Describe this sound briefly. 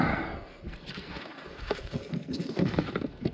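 Irregular knocks and bumps on a Sea-Doo Fish Pro personal watercraft, with water lapping against its hull.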